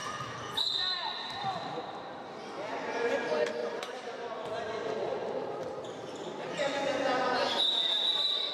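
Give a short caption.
A handball bouncing repeatedly on a wooden sports-hall floor as players dribble and pass. Voices of players and spectators run throughout, echoing in the large hall.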